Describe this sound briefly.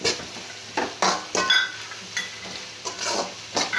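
Vegetables sizzling in hot oil in a metal wok.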